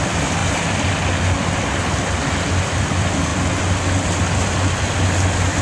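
Steady motorboat engine drone with a low hum, mixed with water and wind rushing past a moving boat.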